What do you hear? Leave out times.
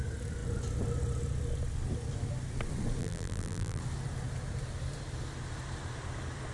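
Motorcycle engine running while riding, its low note stepping up and down as the rider works the throttle and gears, over steady wind and road rush.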